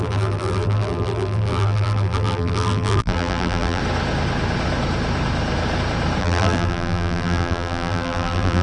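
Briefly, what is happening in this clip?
Farmall 656 tractor engine running steadily with a manure spreader hitched.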